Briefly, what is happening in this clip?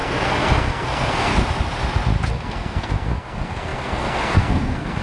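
City street traffic: a low, uneven rumble of passing cars, with wind buffeting the microphone.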